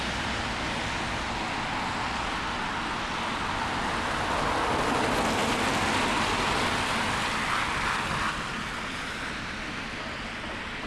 Soundscapes > Urban
VEHBy Cars and busses passing on rain-soaked asphalt, intersection in Karlskrona, Sweden
Recorded 14:16 09/05/25 The road is quite wet even though it’s not raining as much. It’s a normal town street with apartment buildings on either side. To the right is the four-way intersection but cars mostly pass from the right or left across it. The buses are especially loud. Very little other noise, sometimes pedestrians or a bicyclist. Zoom H5 recorder, track length cut otherwise unedited.
Passing, Driving, Vehicles, Soaked, People, Sweden, Busses, Karlskrona, Rain, Asphalt, Road, Wet, Field-Recording, Town, Cars, Daytime, Street